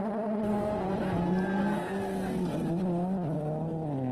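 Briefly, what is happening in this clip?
Rally car engine revving hard, its pitch climbing and dropping again and again through gear changes and lifts for corners.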